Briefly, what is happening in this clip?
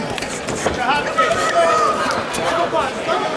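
Crowd shouting and cheering at a cage fight, many voices overlapping.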